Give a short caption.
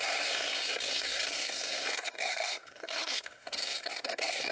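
Hand tools scraping the edge of a cypress board: a chisel paring in short, uneven strokes.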